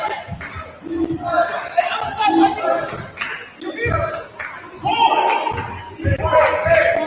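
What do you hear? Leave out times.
Basketball dribbled on a hardwood gym floor, a series of low thuds, with short high-pitched sneaker squeaks and players' voices calling out on court, all echoing in the gym.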